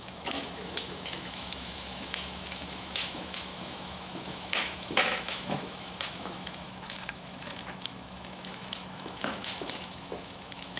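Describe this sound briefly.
Mesquite charcoal fire crackling and popping with a steady hiss.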